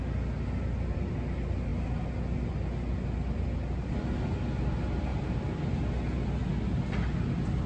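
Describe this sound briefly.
Steady low drone of a car ferry's diesel engines heard on board, with a few faint clicks over it.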